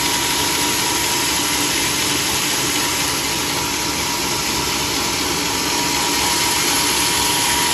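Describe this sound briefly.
Sawmill bandsaw running and ripping a teak log, a steady loud whine and hiss of blade in wood.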